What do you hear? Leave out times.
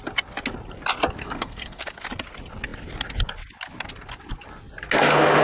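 Light metallic clicks and clinks of a steel plate and tools being handled.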